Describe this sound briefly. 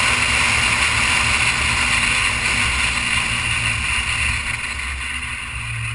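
Noble M400's twin-turbo V6 pulling away.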